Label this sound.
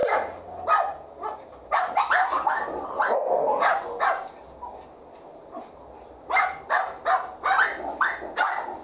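dog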